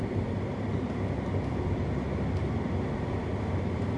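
Steady road noise of a car driving at highway speed, heard inside the cabin: an even low hum of tyres and engine with no changes.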